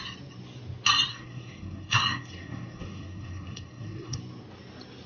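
Metal spoon clinking against a plate while scooping rice: three sharp clinks about a second apart, followed by a few faint taps.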